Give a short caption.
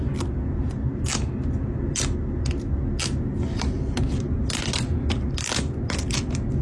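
Fingernails tapping and rubbing on the clear plastic protective film over a new iPhone's screen, giving short, sharp clicks and crackles of the film.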